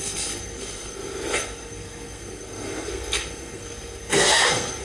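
A single loud cough about four seconds in, in a large quiet hall, after a few faint brief sounds.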